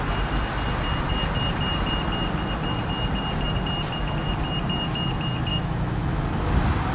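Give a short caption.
City street traffic.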